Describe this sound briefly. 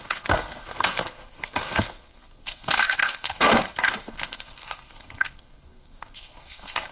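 Bare hands crushing and crumbling thick blocks of dry reformed gym chalk.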